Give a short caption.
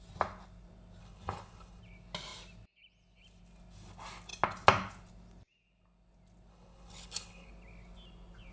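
A knife slicing through raw salmon fillet and knocking now and then on a bamboo cutting board, a few separate strokes.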